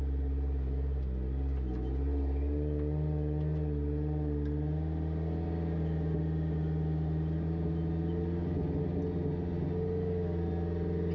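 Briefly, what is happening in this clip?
Vehicle engine running steadily.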